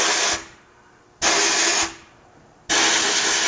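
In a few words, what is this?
sandblaster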